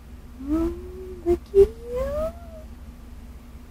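A woman's soft, high-pitched cooing, sliding up in pitch twice, with a couple of light clicks in between.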